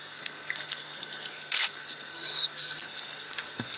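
Scattered faint ticks and one loud, sharp crack a little under two seconds in. A bird gives a short falling whistle twice around the middle.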